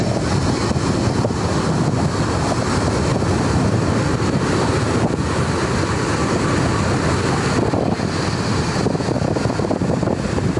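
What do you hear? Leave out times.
Wind buffeting the microphone, loud and steady, over the wash of waves breaking on the beach.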